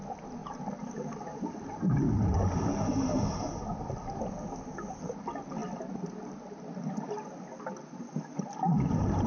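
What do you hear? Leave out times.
Scuba diver breathing through a regulator, about five breaths.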